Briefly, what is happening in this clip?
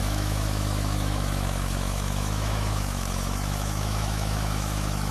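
Mahindra Arjun 555 DI tractor's four-cylinder diesel engine running under load as the tractor works through deep paddy-field mud.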